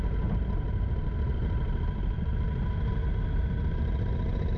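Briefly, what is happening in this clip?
Triumph Thunderbird LT's parallel-twin engine running under way, mixed with wind and road rush on a low-mounted camera as the motorcycle rides down a winding road.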